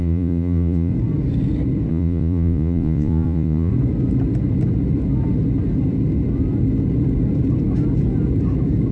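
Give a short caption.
Steady low drone of a Boeing 737 airliner in flight, engine and airflow noise heard inside the cabin.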